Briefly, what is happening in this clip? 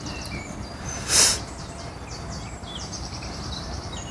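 A songbird singing a long run of quick, high chirps and short trills over faint open-air background noise.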